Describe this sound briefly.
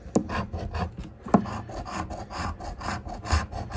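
A coin scraping the coating off a paper scratch-off lottery ticket: many quick rasping strokes in irregular runs, close to the microphone.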